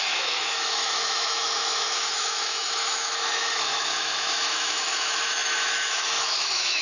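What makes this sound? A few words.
die grinder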